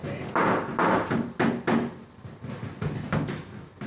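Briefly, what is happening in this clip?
Claw hammer driving nails into a plywood wall panel.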